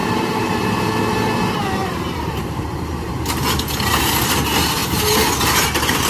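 Diesel engine of a SANY SCC750E crawler crane running steadily, with a rougher clatter joining about halfway through.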